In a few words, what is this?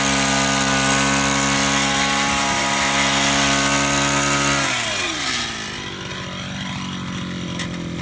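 hedge trimmer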